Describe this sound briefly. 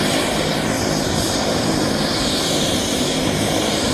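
MQ-9 Reaper's rear-mounted turboprop engine and pusher propeller running steadily as the drone taxis.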